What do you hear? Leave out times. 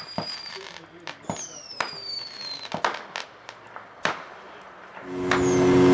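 Fireworks.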